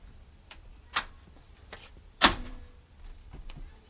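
Thule T2 Pro hitch-mounted bike tray rack being folded down: a series of metal clicks and clunks as it pivots, the loudest clunk about two and a half seconds in.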